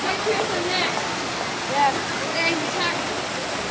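Steady rush and splash of an outdoor fountain's water jets falling into its pool, with faint voices of people talking.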